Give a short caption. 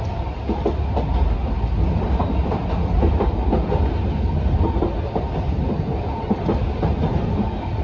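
Ride noise inside the Sangi Railway Hokusei Line's Mo 275, a 762 mm narrow-gauge electric railcar, running at speed: a steady low rumble of wheels on rail with frequent small clicks and rattles from the running gear and car body.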